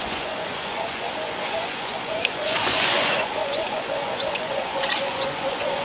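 Insects chirping in the bush, short high chirps repeating at about three a second, over a faint steady hum, with a brief soft hiss about two and a half seconds in.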